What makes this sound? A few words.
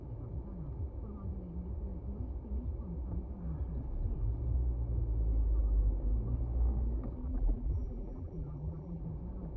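car interior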